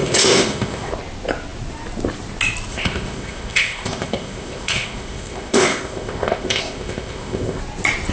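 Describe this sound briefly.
Mouth sounds of eating fufu and okra soup by hand.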